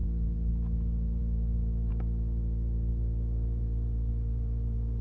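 Steady electrical hum with a low rumble beneath it, and two faint clicks about a half and two seconds in.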